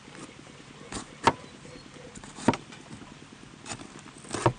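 A steel cleaver cutting down through a crisp green bell pepper onto a wooden chopping board: about five short, sharp, irregularly spaced cuts and knocks, the strongest in the middle of the stretch.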